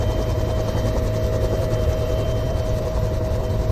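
UH-1 Huey helicopter heard from inside its open cabin: the T53 turboshaft and two-bladed rotor running loud and steady, with a steady whine over a low drone.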